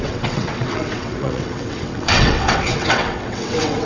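A loaded barbell set back onto the hooks of a squat stand: one loud metal clank about two seconds in, dying away quickly, over low hall noise.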